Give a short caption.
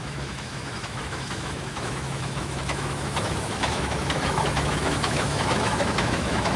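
Shay geared steam locomotive and its train of cars rolling past close by, wheels clicking over the rail joints, growing louder as the cars pass.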